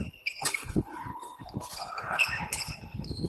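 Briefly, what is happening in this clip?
Badminton doubles rally: rackets sharply striking the shuttlecock several times, with court shoes squeaking on the hall floor and thudding footfalls as the players move.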